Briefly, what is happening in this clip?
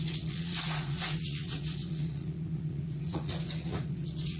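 Low steady hum with a few soft, brief rustles and clicks scattered through it.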